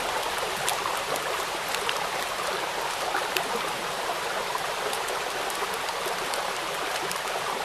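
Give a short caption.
Steady rain falling on standing water: a dense, even hiss of drops with many small, sharp splash ticks scattered through it.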